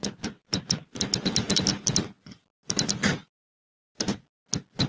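Light, irregular taps and clicks of a stylus on a tablet screen during handwriting, coming in quick clusters for about two seconds, then a short group and a few scattered single taps.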